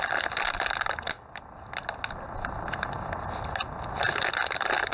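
Clear plastic bag crinkling and crackling as it is handled, with the model kit's tyres inside. The crinkling is dense for about the first second, eases off to scattered crackles, and picks up again near the end.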